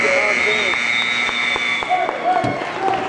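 A high, steady signal tone held for about two seconds from just after the start, stopping the wrestling action. Crowd voices and a few sharp claps sound around it.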